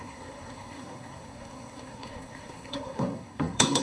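Chicken broth bubbling faintly in a pot. Near the end come several sharp clacks of a slotted spatula knocking against the pot.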